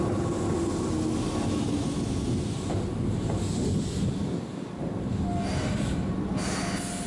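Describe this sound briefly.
Keihan 6000 series electric train pulling into the platform and slowing to a stop.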